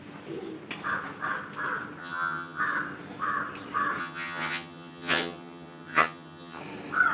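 A crow cawing about eight times in quick succession, faint, then stopping; a little later come two sharp clinks, like metal on a steel plate, the loudest sounds here.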